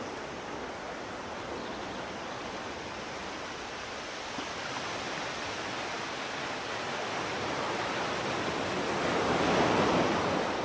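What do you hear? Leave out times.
Steady outdoor rushing noise with no distinct events.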